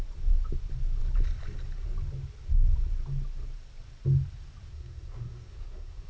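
Uneven low rumble of water slapping a fiberglass skiff's hull, with wind on the microphone. Several dull knocks on the deck sound through it, the loudest about three seconds in and another a little over four seconds in.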